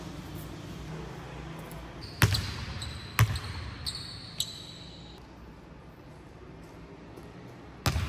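A basketball bouncing on an indoor court floor, three loud bounces with an echo from the large hall: two about a second apart, then one near the end. Short high squeaks come between the first bounces.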